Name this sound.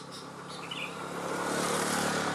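bulbul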